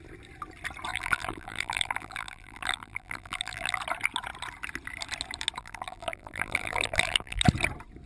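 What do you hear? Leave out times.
Underwater sound picked up by a spearfisher's camera.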